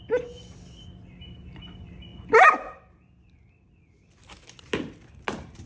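Deutsch Drahthaar (German wirehaired pointer) puppy barking once, loudly, about two and a half seconds in. A few soft knocks follow near the end.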